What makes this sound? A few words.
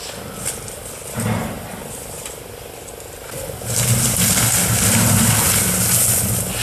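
rustling shrub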